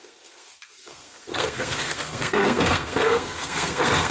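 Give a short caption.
Plastic bucket held up against an Asian hornet nest under wooden roof boards, knocking and scraping against it in irregular bursts.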